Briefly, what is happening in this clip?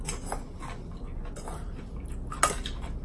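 Chewing a mouthful of salad, with small wet crunches and mouth clicks.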